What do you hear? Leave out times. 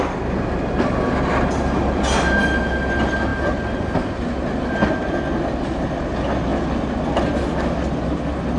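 Diesel locomotive running past at close range. A deep, steady engine drone swells to its loudest as the locomotive passes, with sharp clacks of the wheels over rail joints.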